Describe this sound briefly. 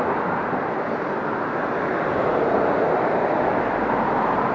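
Road traffic passing by, cars going past one after another, each swelling and fading.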